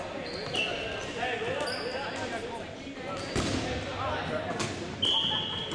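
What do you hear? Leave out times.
Dodgeball play in an echoing gym: balls thud and bounce on the hardwood court and off players, with players shouting throughout. Several short, high squeals cut through.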